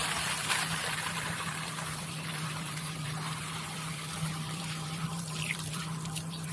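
A 12-volt portable camping shower running: water sprays steadily from the handheld shower head onto grass and, near the end, over a hand, with the steady low hum of the submersible pump. The spray is loudest at first, then softer.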